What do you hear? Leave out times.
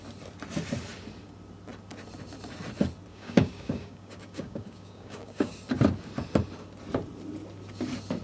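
Plastic headlight assembly being worked into its opening in the car's wing.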